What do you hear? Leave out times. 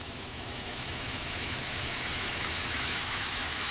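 Seafood and vegetables sizzling in oil in a wok as they are stir-fried over a high restaurant burner, a steady frying hiss.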